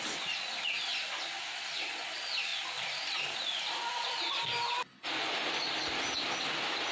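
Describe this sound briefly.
Birds chirping.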